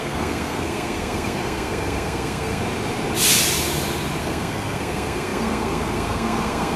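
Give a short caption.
Cabin noise from the rear of a 2012 NABI 40-SFW transit bus on the move.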